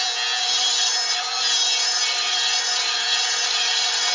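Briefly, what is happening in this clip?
Cordless Milwaukee angle grinder grinding the blunt edge of a steel plough disc coulter, a steady motor whine under a gritty rasping hiss as the edge is sharpened.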